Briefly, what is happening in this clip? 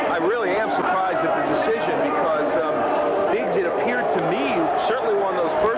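Arena crowd noise: many voices shouting and calling at once in a dense, unbroken din.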